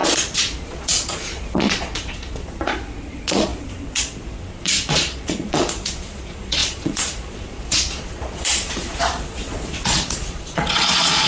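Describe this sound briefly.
Mahjong tiles clacking on a felt-covered table as players draw and discard.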